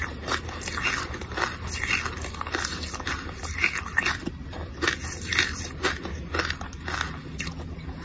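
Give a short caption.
Close-miked mouth chewing charcoal.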